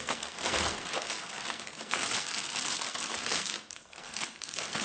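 Clear plastic bag crinkling and rustling as it is pulled off a gun in its packaging, easing off near the end.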